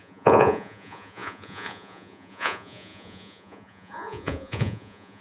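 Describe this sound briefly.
Wooden rolling pin and hands working dough on a stone counter: a series of irregular knocks, thuds and taps.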